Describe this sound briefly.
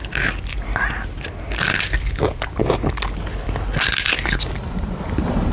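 People biting into and chewing crisp puffed snacks close to the microphone: irregular loud crunches.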